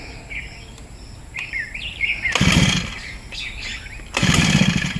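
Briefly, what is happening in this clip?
Two-stroke brush cutter being pull-started again and again: eight short pulls of the recoil starter, each turning the engine over briefly without it catching.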